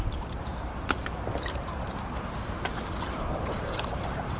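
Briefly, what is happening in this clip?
Landing net sloshing in the shallow water at the bank, over a low rumble of wind on the microphone.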